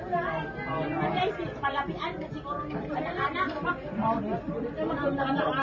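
Several people talking at once: indistinct, overlapping conversation among a small group.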